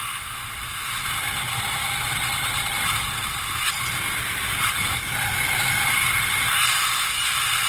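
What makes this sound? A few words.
wind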